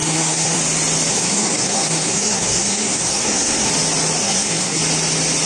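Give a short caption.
Steady running noise of a Bacci Master CNC machining centre and its workshop equipment: an even high hiss over a low hum.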